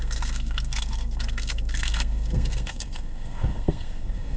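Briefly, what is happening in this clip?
Steady low rumble of an idling car heard from inside the cabin, with scattered small rustling and clicking handling noises.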